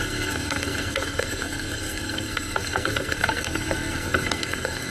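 Quad (ATV) riding slowly through wet mud: a faint, steady engine hum under many scattered, sharp ticks, the loudest about a second in and again after four and a half seconds.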